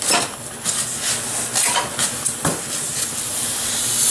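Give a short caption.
A stainless-steel electric deep fryer being unpacked from styrofoam packing and a cardboard box: the foam rubs and scrapes, with scattered sharp knocks and clinks of metal being handled.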